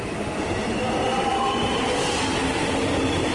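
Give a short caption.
Electric suburban train pulling away from the platform. The traction motor whine holds one pitch.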